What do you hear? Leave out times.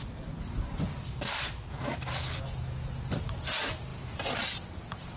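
Shovel digging sandy soil in a trench.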